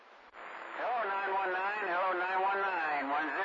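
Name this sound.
CB radio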